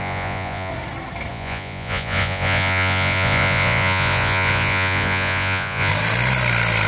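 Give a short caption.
Kubota tractor's diesel engine running under load as its front dozer blade pushes soil.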